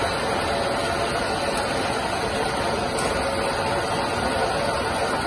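SUPER OS480 open-end rotor spinning machine running in production: a steady, dense mechanical hum with a few faint steady tones in it.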